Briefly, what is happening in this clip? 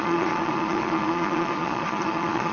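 Drill press motor running steadily while a Silver & Deming reduced-shank drill bit cuts through a metal plate, enlarging a hole toward 5/8 inch. The cutting tone comes and goes several times as the feed is applied and eased off.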